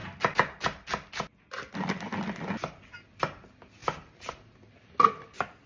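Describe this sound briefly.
Home kitchen cooking sounds in quick succession: utensils knocking and clinking against pots, bowls and jugs, and a steady stretch of water being poured into a pot of simmering seasoned greens.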